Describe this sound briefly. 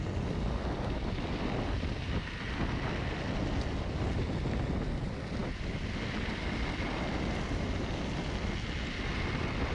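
MetroboardX electric all-terrain board rolling steadily over a gravel and dirt trail, its pneumatic tyres crunching, with heavy wind buffeting the low-mounted microphone. A thin high whine from the belt-drive motor fades in and out.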